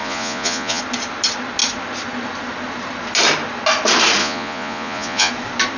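Cookware knocking and clinking: a metal frying pan and spatula tapping against a ceramic bowl as the stir-fry is tipped out, with a few scattered clicks and a cluster of louder clatters about three to four seconds in, over a steady low hum.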